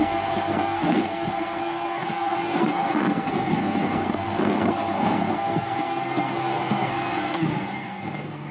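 Electric hand mixer running as its beaters whip egg whites into meringue in a plastic tub. The beaters knock against the tub now and then. The motor winds down and stops near the end.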